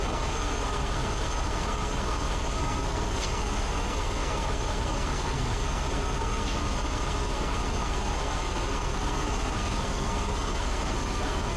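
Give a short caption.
Car engine idling steadily under an open hood, running again after its starter motor was replaced.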